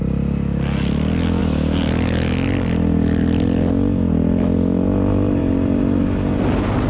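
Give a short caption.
Dirt bike engine running hard, its pitch rising and falling as the throttle opens and closes.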